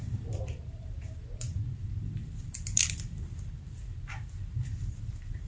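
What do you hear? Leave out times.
Hand ratchet tightening the bolts of a small-block Chevy camshaft thrust plate.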